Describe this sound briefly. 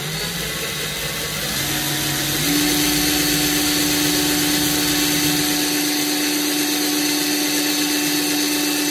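Electric drill motor running steadily as it spins a 24-gauge core wire, winding a thin nichrome wrap wire onto it to form a Clapton coil.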